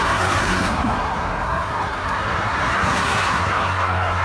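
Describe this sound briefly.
Motorway traffic passing close by.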